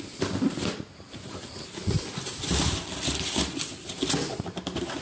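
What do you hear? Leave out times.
Cardboard shoe box being handled and turned over by hand: irregular scraping, rubbing and light tapping of the cardboard.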